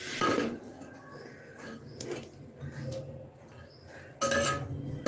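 Metal spoon clinking against an aluminium cooking pot and a plate as cooked rice is spooned into the pot to layer a biryani: one sharp ringing clink about half a second in, then two more close together near the end.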